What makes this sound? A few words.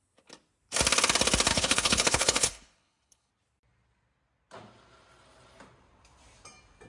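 impact wrench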